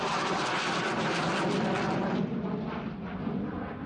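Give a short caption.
Polish Air Force MiG-29A's twin Klimov RD-33 turbofans roaring through a display manoeuvre overhead.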